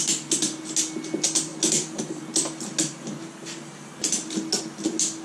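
Ratchet strap being cranked tight around a bundle of wooden posts: irregular runs of sharp clicks from the ratchet handle, with a short pause in the middle.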